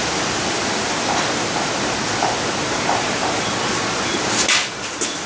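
Steady hiss of workshop background noise. A sharp click comes about four and a half seconds in, after which the hiss drops a little, and a second click follows about a second later.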